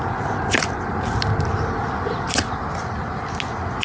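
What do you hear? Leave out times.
Fingers poking and pressing slime in a plastic tub, giving a few sharp clicking pops.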